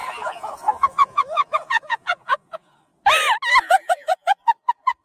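Hard, high-pitched cackling laughter in a rapid run of short bursts, about five a second, broken by a brief pause and a loud whooping laugh about three seconds in.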